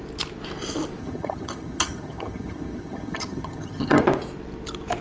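A person gulping and swallowing as they drink from a glass, with small mouth clicks, then a single sharp knock about four seconds in as the glass is set down on the table.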